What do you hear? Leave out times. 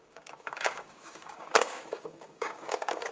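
Sharp clicks and knocks of a plastic fan housing being handled and screwed together.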